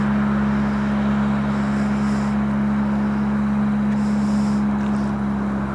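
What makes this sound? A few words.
outboard motor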